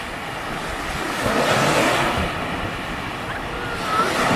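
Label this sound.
sea waves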